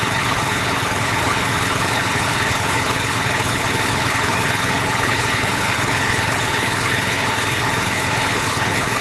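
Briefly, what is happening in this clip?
Engine powering a homemade hydraulic water-well drilling rig, running steadily at an even speed while the rig drills the well.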